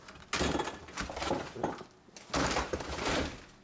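Metal clatter of a wrench working a bolt on a car seat's steel frame and rails, in two loud bursts of rapid clicks and knocks, the first starting about half a second in and the second about two and a half seconds in.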